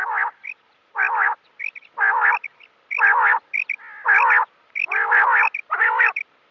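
Quail calling in a repeated series: a call about once a second, each lasting roughly a third of a second with a wavering pitch, with short higher chips in between.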